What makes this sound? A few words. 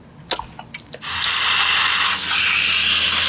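hose spray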